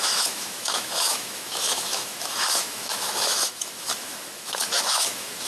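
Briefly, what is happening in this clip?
Colored construction-paper petals rustling and scraping as they are drawn over a thin round wooden stick to curl them, in short irregular strokes.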